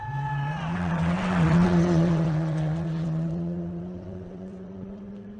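Rally car passing at speed on a snowy stage: the engine note climbs, a loud rush of tyre and spray noise peaks about two seconds in, then the engine holds a steady note that slowly fades as the car goes away.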